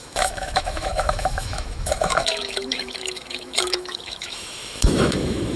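Water poured from a bottle into a Jetboil stove's cooking cup, splashing and gurgling for a few seconds. Near the end a single sharp click of the stove's push-button igniter, and the gas burner lights and keeps burning with a steady hiss.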